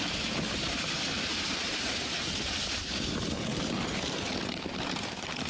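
Snowcaster snow pusher's 36-inch blade scraping steadily along a sidewalk as it pushes snow.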